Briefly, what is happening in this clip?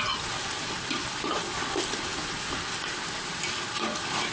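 Chicken pieces frying in oil with a steady sizzle as they are fried down with green chili, ginger and garlic paste, while a slotted metal spoon stirs them and clinks and scrapes against the metal pot at irregular moments.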